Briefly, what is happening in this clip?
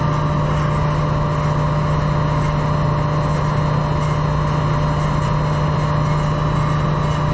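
Steady machinery drone of a ship's engine room.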